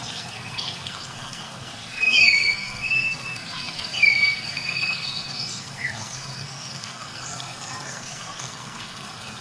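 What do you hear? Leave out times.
Shallow muddy water sloshing and trickling as hands grope through it for fish.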